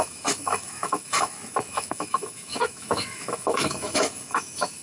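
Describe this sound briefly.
A flock of pigeons pecking grain off a dirt floor: many quick, irregular taps and clicks of beaks on the ground and grain.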